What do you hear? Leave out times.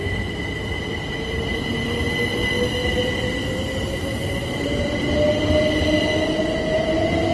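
Southern Class 377 Electrostar electric train pulling out and accelerating: the traction motor whine rises steadily in pitch over the rumble of the wheels, with steady high tones above.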